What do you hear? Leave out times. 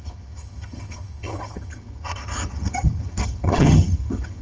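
Volkswagen Golf door being shut.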